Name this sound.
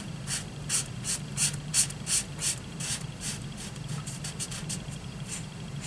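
marker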